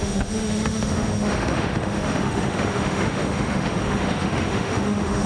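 FPV quadcopter's electric motors and propellers heard from its onboard camera, a wavering hum under a strong rush of wind and prop wash as it flies fast, the motor hum steadying again near the end.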